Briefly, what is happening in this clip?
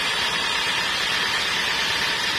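Homemade band sawmill running and sawing through a trembesi (rain tree) log: a steady, high-pitched whine and hiss from the blade in the wood, with the saw's motor running underneath.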